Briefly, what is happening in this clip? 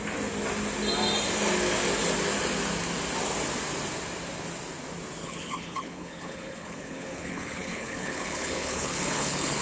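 Carom billiard balls clicking.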